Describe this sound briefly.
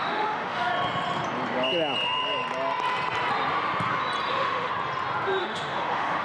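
Busy volleyball hall din: many players' and spectators' voices echoing across several courts, with volleyballs being hit and bouncing as scattered sharp knocks.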